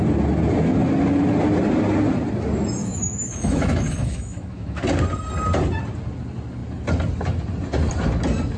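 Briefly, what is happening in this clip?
Recycling truck running while carts are emptied into it: a steady engine rumble under repeated clanks and knocks of plastic carts and metal.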